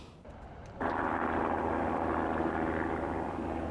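A steady mechanical drone with a hum, cutting in abruptly about a second in and easing off slightly toward the end.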